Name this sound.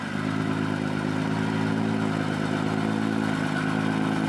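truck engine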